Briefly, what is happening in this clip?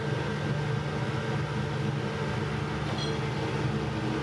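Steady mechanical drone with a low hum from a kitchen stove and ventilation, running under a large aluminium stockpot of boiling water, with a few faint clinks.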